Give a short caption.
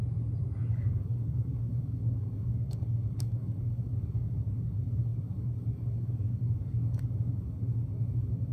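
Steady low rumble with a constant deep hum and a few faint ticks.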